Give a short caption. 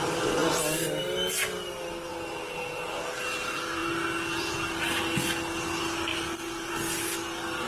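Upright vacuum cleaner running as it is pushed over carpet: a steady motor whine, with a few sharp clicks along the way.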